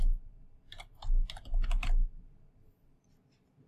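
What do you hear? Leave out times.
Typing on a computer keyboard.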